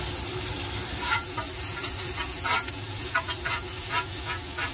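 Sliced ribeye steak with peppers and onions sizzling on a gas griddle, with irregular clacks and scrapes of a metal spatula and tongs as the meat is turned and stirred.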